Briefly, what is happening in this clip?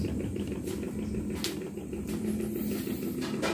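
Electric standing fans running: a steady motor hum.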